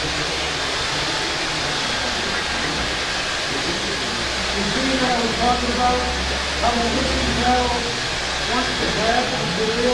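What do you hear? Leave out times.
Corded electric drill turning a mixing paddle in a bucket of two-component coating, running steadily without a break.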